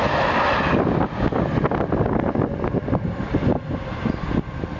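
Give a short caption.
Container freight train running through.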